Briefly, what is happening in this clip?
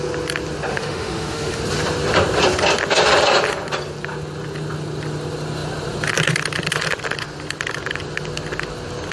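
Diesel engine of heavy earth-moving machinery running steadily as a low hum, with scattered scrapes, clinks and knocks over it.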